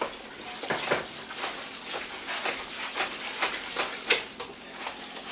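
A spoon stirring thick bison chili in a stainless steel pot, with irregular scrapes and knocks against the pot about twice a second, over a steady sizzle from the hot pot.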